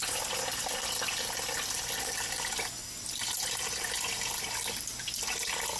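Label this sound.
water tap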